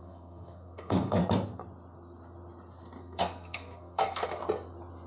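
Wooden spoon stirring a chicken and okra curry in a metal pot, knocking and scraping against the pot in three short bursts: about a second in, around three and a half seconds, and just after four seconds. A steady low hum runs underneath.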